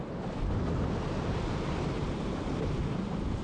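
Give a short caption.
Wind buffeting the microphone over the wash of water.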